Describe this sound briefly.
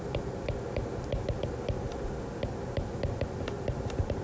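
Stylus tip tapping on a tablet's glass screen during handwriting: about twenty irregular sharp taps, some in quick runs, over a faint steady room hum.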